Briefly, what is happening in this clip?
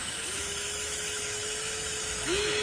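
Huina 1594 RC excavator's electric motors whining as it digs and swings its boom.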